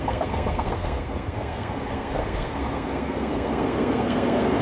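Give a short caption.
High Speed Train with Class 43 diesel power cars passing at speed: engine and wheel-on-rail noise swell, peak and carry on as the coaches run by, with wheels clicking over rail joints.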